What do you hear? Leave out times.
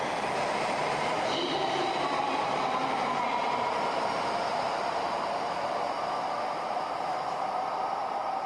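Tohoku Shinkansen bullet train running through the station without stopping: a loud, steady rush of wheels and air with a faint whine.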